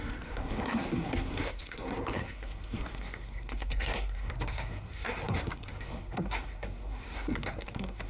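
A desk drawer being opened and revolvers handled inside it: a scattered run of small clicks, knocks and metal clinks. The sharpest knocks come about five seconds in.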